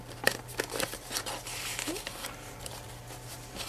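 Paper and cardstock rustling, with scattered light taps and clicks, as handmade journal pieces are handled.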